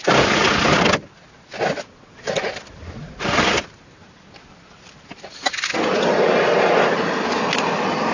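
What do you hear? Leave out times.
Hand scraper scraping old undercoating and rust off a steel car wheel arch, broken up by timelapse cuts.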